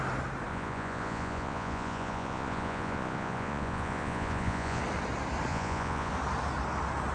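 Steady outdoor noise of wind mixed with the hum of distant road traffic, with a low rumble of wind on the microphone growing from about four and a half seconds in.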